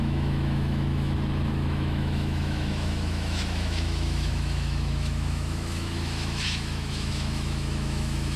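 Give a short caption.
Pressure washer's Honda GX690 V-twin engine running steadily, with the hiss of the spray wand laying on soap through a downstream injector.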